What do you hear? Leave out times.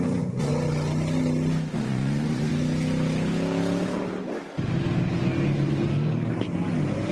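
Pickup truck engines revving hard under load as the trucks plow through deep mud, the pitch rising and falling with the throttle.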